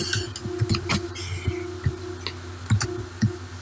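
A few faint, scattered clicks of a computer mouse and keyboard over a low steady hum, the clearest a little over half a second in.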